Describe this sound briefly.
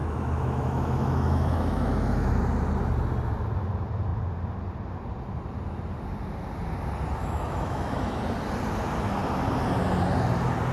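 Road traffic: a steady wash of vehicle noise, with several vehicles passing and their engine hum swelling and fading, louder in the first two-thirds.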